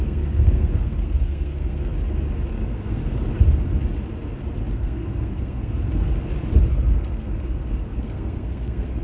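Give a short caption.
Inside a moving car's cabin on a rain-wet road: a steady low rumble of engine and tyre noise.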